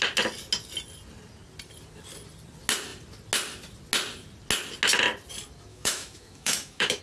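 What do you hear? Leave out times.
Hand hammer blows on a red-hot steel axe head held in tongs on a metal post anvil.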